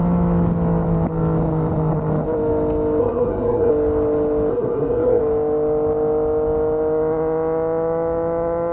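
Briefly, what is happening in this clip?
Yamaha MT-09's inline-three engine through a Yoshimura R55 slip-on exhaust, heard from the rider's seat while cruising. The exhaust note stays steady, its pitch drifting slowly up and down, with a few short dips and jumps in pitch as the throttle or gear changes.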